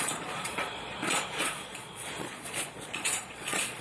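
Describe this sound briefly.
Irregular clicks and light knocks.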